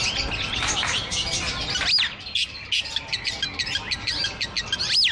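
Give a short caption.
Long-tailed shrike (cendet) singing.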